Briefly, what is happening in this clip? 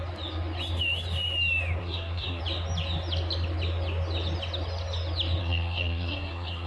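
Japanese shamo chicks peeping constantly: many short, high, down-slurred cheeps overlapping.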